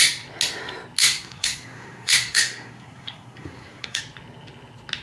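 Hand tool clicking and snapping as it is worked: about eight sharp, irregular clicks, most and loudest in the first three seconds, a few fainter ones after.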